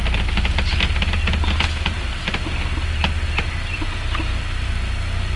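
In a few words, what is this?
moose chewing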